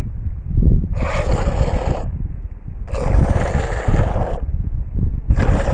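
Goat's milk squirted by hand into a frothy plastic bowl: three spells of hissing milk streams, about a second in, about three seconds in and near the end, over a constant low rumble.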